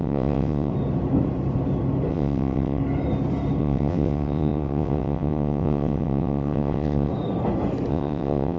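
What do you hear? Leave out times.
Heisei Chikuho Railway diesel railcar running at speed, heard from inside the car: a steady engine drone and wheel-on-rail rumble, with a few sharp clicks from the rail joints.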